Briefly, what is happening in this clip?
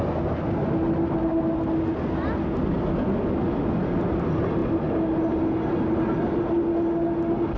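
Double-headed steam train passing close by, the steam locomotives working hard with a dense, noisy exhaust and running sound.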